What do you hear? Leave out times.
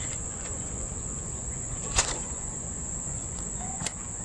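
Steady high-pitched insect drone.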